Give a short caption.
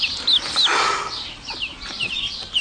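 A crowd of baby chicks peeping, many shrill chirps overlapping.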